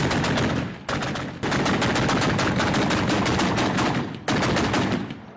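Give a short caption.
Loud automatic machine-gun fire in long rapid bursts.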